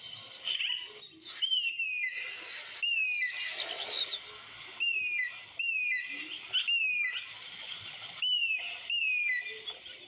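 Birds calling in the open. From about one and a half seconds in, one bird repeats a clear whistled note that falls sharply in pitch, often two at a time, over a constant background chatter of other birds.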